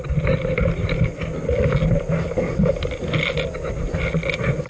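Footsteps and the rustle of gear and clothing as an airsoft player moves through a building, with irregular knocks and scrapes and one sharp click near the end.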